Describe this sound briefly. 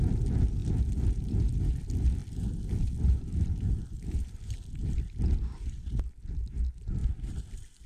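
Boots running and sliding down loose scree.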